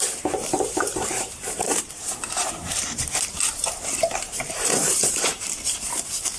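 Gloved hands working at a hose clamp and the rubber hoses on a turbo boost solenoid valve: faint, irregular clicks, rubbing and crinkling.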